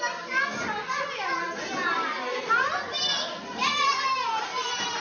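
A group of small children chattering and calling out over one another in a room, several voices at once; about three and a half seconds in, one high voice holds a long drawn-out call.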